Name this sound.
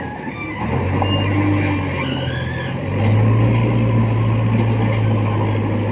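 backhoe loader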